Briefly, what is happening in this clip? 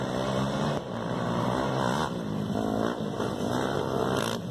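Off-road race vehicle engines revving hard as they pass one after another on a dirt track, the pitch rising and falling with the throttle.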